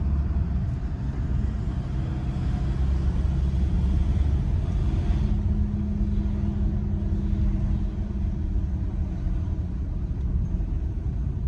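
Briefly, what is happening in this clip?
A car driving on a city street, heard from inside the cabin.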